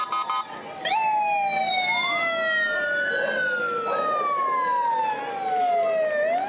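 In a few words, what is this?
siren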